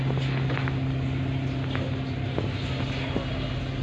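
A steady low machine hum runs throughout. Over it come a few small sharp clicks, spaced irregularly, as an Alexandrine parakeet bites at a green stalk.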